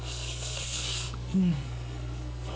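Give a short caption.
A person slurping Buldak spicy stir-fried ramen noodles in repeated hissing bursts.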